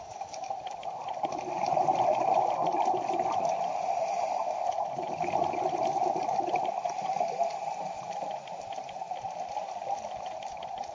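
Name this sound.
scuba bubbles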